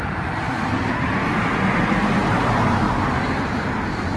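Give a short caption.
Residential heat pump outdoor units running. First comes the steady rush of air from a condenser fan.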